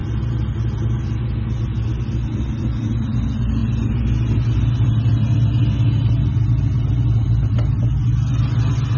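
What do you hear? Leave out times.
Modified Ford Mustang Mach 1's swapped-in supercharged 4.6-litre DOHC Cobra V8, cammed, idling loud and steady through its exhaust.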